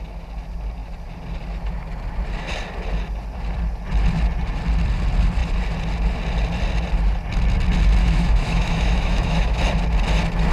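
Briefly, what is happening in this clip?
Wind rushing over a helmet-mounted camera on a motorcycle coasting downhill with its engine switched off, a low steady rumble with no engine sound.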